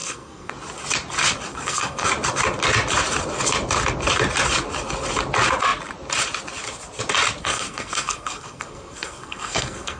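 A deck of cards shuffled by hand: a faint, irregular run of quick card flicks and slaps, with a few sharper ones about five and a half and seven seconds in.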